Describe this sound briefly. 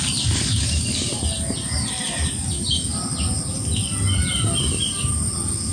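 Outdoor ambience: birds chirping and calling now and then over a constant low rumble of handling and rustling, with a faint steady high-pitched tone.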